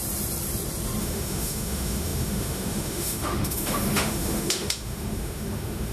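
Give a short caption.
A scallop sizzling on an oiled flat-top griddle.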